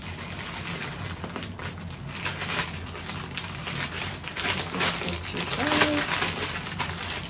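Printed wrapping paper rustling and crinkling in the hands as a wrapped package is turned over and unfolded. A brief hum from a voice comes about five and a half seconds in.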